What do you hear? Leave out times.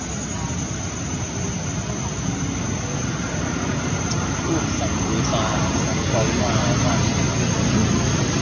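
Outdoor ambience.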